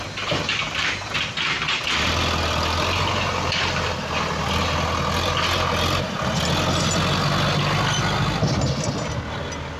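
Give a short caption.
Sonalika tractor's diesel engine running while its hydraulic tipping trailer is emptied of soil and lowered, with sharp knocks.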